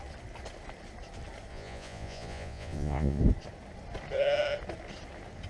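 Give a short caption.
Mountain bike riding down a rocky singletrack: tyre rumble and rattling over stones.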